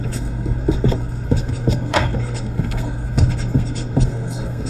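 Felt-tip pen drawing on paper: a run of short pen strokes as axis lines, arrowheads and letters are drawn, over a faint steady low hum.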